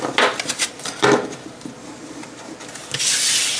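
A stack of paper sticker sheets being handled on a tabletop: three sharp taps in the first second and a half as the stack is knocked square, then a brief papery rustle near the end.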